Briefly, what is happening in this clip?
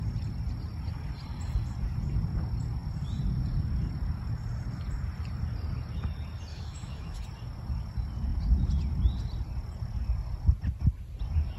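Distant thunder rumbling low and faint under a steady high insect drone, with scattered faint bird chirps.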